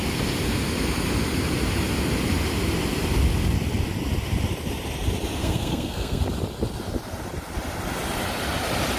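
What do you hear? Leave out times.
Steady rush of flowing river water, with wind buffeting the microphone.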